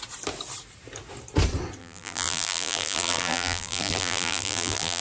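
Packaging crinkling and rustling as items are pulled out of a mailed package, after a soft thump about one and a half seconds in.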